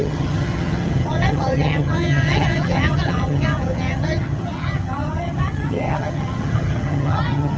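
A woman talking in Vietnamese, over a steady low motor rumble.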